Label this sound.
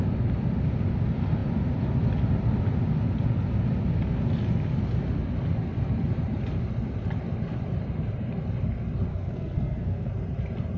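ship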